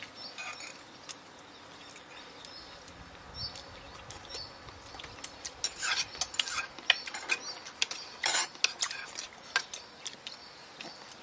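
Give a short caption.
Scattered clicks and clinks of chopsticks, kitchen scissors and seafood shells knocking against a metal hotpot pan and dishes while eating.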